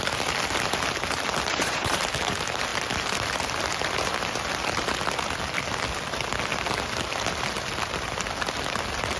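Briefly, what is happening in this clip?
Steady rain falling on a tent, heard from inside, with many single drops tapping the fabric.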